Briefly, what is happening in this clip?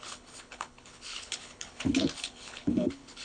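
Pages of an old paper phrase book rustling as they are handled and turned: many short crisp rustles.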